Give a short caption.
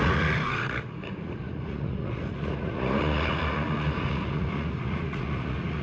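Race ATVs with single-cylinder four-stroke engines revving hard and passing close by one after another.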